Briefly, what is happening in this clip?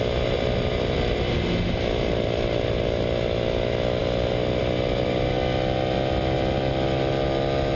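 Kawasaki KLX250SF's single-cylinder four-stroke engine running through a Muzzy aftermarket exhaust as the bike rides along, with steady wind rush. The engine note climbs gently a few times and dips briefly in between.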